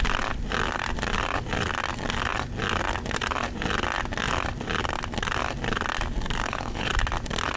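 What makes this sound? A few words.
white cane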